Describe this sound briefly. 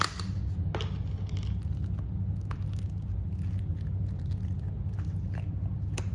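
Pink slime being dug out of a small plastic tub with the fingers and squeezed by hand.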